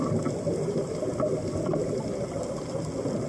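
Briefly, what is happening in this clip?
Underwater sound of a scuba dive: bubbling and gurgling from a diver's exhaled breath, with scattered clicks and crackles.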